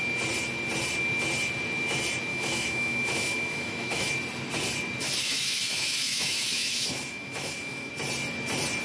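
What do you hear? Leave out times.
Amada LC1212 punch-laser combination machine working a metal sheet.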